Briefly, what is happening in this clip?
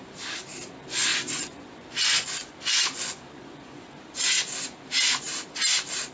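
Rubber bulb air blower puffing air onto a camera lens element to clear dust.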